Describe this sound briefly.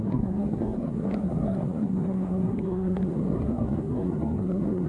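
A vehicle engine running at a steady drone.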